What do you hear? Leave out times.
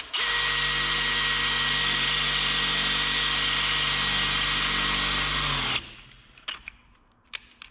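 Cordless drill boring an 8.5 mm hole through a metal bracket clamped in a vise. A few short trigger pulses come first.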